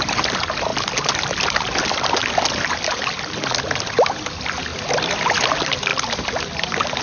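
Hundreds of koi churning at the surface of a pond. A dense, irregular patter of small splashes and wet plops as the fish push over one another and gulp at the water, begging for food.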